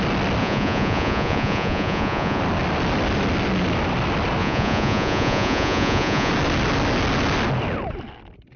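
Model aircraft's propeller and motor running at full throttle, heard from an onboard camera as a loud rush of propeller wash and wind over the microphone, with a faint steady hum underneath. About seven and a half seconds in, the power cuts back sharply and only a quieter rush of wind is left.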